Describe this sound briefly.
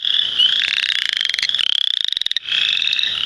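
Western chorus frogs (Pseudacris triseriata) calling.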